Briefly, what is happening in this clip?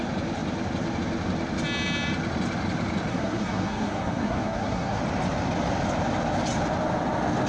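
Class 47 diesel-electric locomotive's Sulzer twelve-cylinder engine running as it draws slowly past with its coaches, growing louder to a peak as the locomotive goes by and fading as the coaches follow.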